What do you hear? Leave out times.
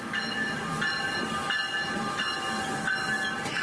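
NJ Transit ALP-46A electric locomotive and multilevel coaches pulling into a station past the listener. The wheels click over the rail joints in a regular beat over a steady whine, getting louder as the locomotive draws level.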